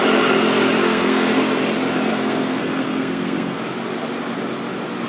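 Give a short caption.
A motor vehicle passing by.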